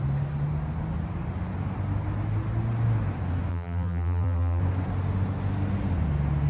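A large engine running with a low, steady drone whose pitch shifts a few times, stepping down about one and a half seconds in and back up near the end.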